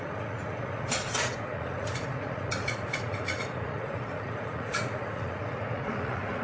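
A metal fish slice clinking and scraping against a metal baking tray and china plates as toasted crumpets are lifted and set down: a scatter of short sharp clicks, the loudest about a second in, over a steady kitchen hum.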